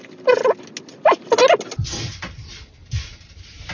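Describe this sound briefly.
Small clicks, taps and rattles of a battery LED lamp's painted housing, screws and a precision screwdriver being handled during reassembly.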